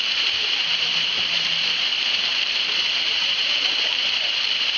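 Rain falling steadily on a shallow pool and wet paving, a dense, even hiss.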